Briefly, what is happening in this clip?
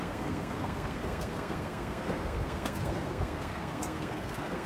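Steady rain falling: an even hiss with scattered sharper ticks of individual drops.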